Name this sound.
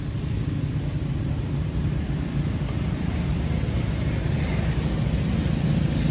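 traffic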